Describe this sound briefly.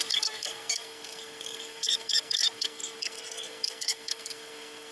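Irregular small clicks and ticks in quick bursts.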